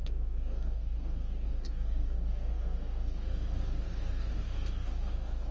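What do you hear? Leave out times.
GM Daewoo Winstorm SUV's engine idling, a steady low rumble that swells and eases with wind on the microphone.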